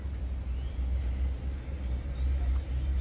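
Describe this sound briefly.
Outdoor garden ambience.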